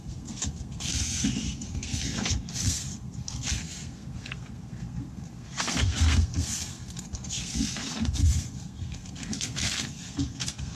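Thick stitched paper pages of a handmade journal being turned and handled: irregular rustling and brushing of paper, with a couple of louder soft thumps about five and a half and eight seconds in as pages are flipped over.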